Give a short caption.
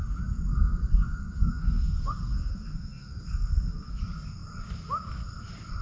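Rainforest ambience: a steady high insect drone.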